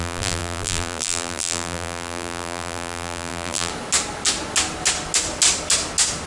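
Plastic mesh air-conditioner filter being slapped repeatedly against a wall to knock out caked dust: a run of about five sharp clacks, a pause of about two seconds, then a steadier run of about eleven at roughly three a second.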